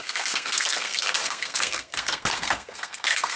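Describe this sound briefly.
Stiff plastic packaging crackling, crinkling and clicking as a Super Hero Mashers action figure's fist is pried out of it. A long, noisy run of rapid crackles with a few brief pauses.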